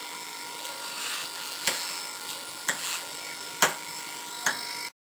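Hands pressing pizza dough into a foil-lined pizza tray: a few short taps and crinkles about a second apart over a faint steady electrical hum. The sound cuts out abruptly near the end.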